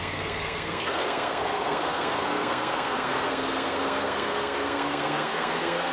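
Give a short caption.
Grasshopper 725K zero-turn mower's diesel engine running.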